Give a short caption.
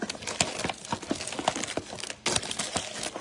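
Clear plastic shrink wrap crinkling and tearing as it is peeled off a trading-card blaster box. A few light knocks first.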